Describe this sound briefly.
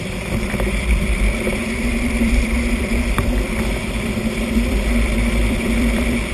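Drift trike rolling fast downhill on asphalt: the wheels rumble on the road under steady wind buffeting on the microphone.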